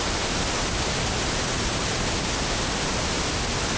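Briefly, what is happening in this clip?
Steady hiss of Behringer WING and S32 microphone preamp self-noise, boosted 80 dB above the recorded level.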